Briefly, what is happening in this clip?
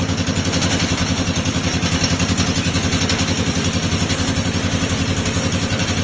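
Engine of a portable ice-crushing machine running steadily with a fast, even throb.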